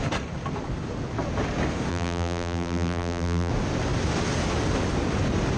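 Fast whitewater rapids rushing and breaking around an inflatable raft, heard close up as a loud, steady rush of water.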